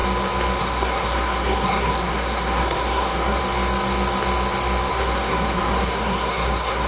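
Nespresso Vertuo coffee machine brewing: a steady mechanical hum with an even, rapid low pulsing, as coffee streams from the spout into a mug.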